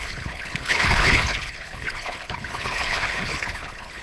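Water splashing in a few uneven strokes as a small boat is paddled round to turn.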